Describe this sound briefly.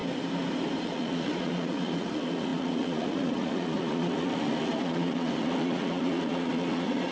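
Freight train of tank wagons passing at speed: steel wheels rolling on the rails in a steady, continuous noise that grows slightly louder.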